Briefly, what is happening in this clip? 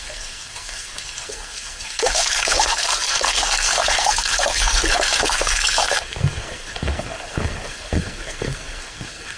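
Thin water trickling over wet rock.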